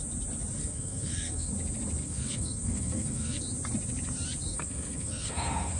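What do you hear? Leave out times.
Steady high-pitched summer insect chorus.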